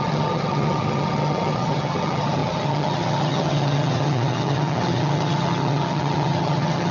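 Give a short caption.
Micronizing grinding mill and its blower fan running steadily: a loud, even machine hum with a thin whine on top.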